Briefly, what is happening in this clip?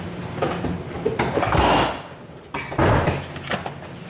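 A few separate knocks and clatters of kitchen handling as a plastic container of shrimp is fetched.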